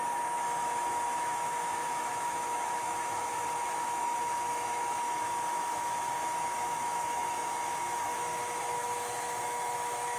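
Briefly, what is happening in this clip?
Handheld hair dryer blowing steadily, a rush of air with a steady whine from its motor.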